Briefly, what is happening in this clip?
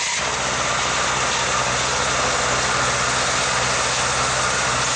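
Xingtai 180 mini tractor's diesel engine running steadily while it mows with a drum mower. A few short, sharp knocks break the drone here and there.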